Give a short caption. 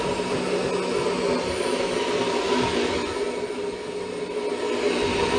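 NutriBullet-style personal blender running at full speed, blending soft steamed sweet potato with milk solids to whip air into it.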